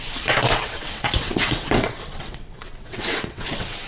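A taped cardboard shipping case being torn open by hand: a run of irregular tearing, rustling and scraping of cardboard and tape, with a few sharp knocks as the boxes inside are handled.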